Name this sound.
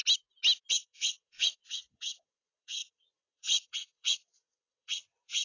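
songbird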